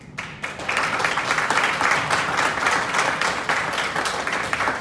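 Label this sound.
applause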